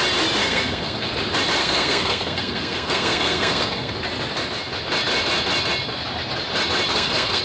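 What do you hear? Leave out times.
Freight train of hopper cars rolling past close by: a steady loud rumble of steel wheels on rail.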